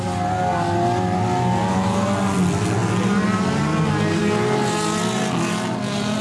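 Several stock car engines running hard together, their pitches rising and falling as the cars race past and change speed.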